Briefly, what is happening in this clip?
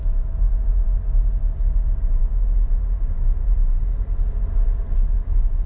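Car cabin noise while driving: a steady low rumble of engine and tyres with a faint running hum. A few light clicks sound through it.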